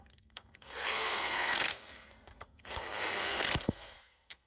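Cordless power tool on an extension, snugging down a timing-chain tensioner bolt in two bursts of about a second each. Each burst spins up in pitch and then runs steady.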